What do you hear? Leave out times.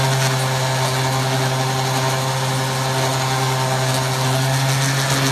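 DeWalt random orbit sander with 220-grit paper running steadily against the steel of an axe head, sanding off mud, rust and old paint. A constant motor hum under the hiss of the abrasive.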